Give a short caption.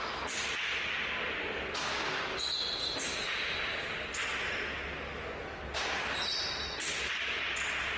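Remonte rally.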